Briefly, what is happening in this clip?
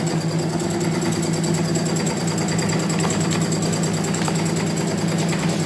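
Electric sewing machine stitching with a fast, even rhythm. It runs in a short burst, pauses for a moment.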